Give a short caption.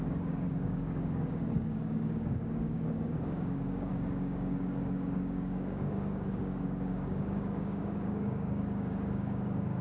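A motorboat's engine running under way on a fast river, with water rushing past.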